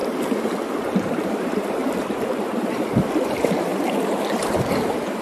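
Shallow river current running steadily over a gravel bed.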